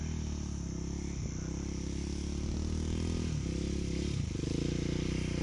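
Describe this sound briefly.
KTM motorcycle engine running under way, its note wavering with the throttle and dipping briefly several times. The level slowly builds.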